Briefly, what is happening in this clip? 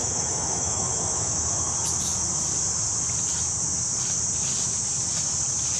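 Steady, high-pitched insect drone, with a low rumble underneath and a few faint ticks.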